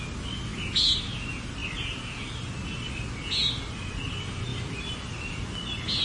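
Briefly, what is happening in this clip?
Songbirds calling and singing.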